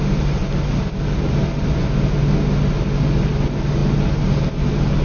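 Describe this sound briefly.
A steady low hum over an even background rumble, with no distinct strokes or knocks.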